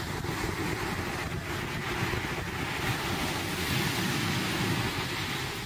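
Ocean surf breaking and washing up the shore, with wind rumbling on the microphone; the wash grows a little louder through the middle.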